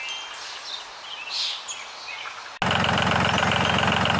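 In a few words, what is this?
motor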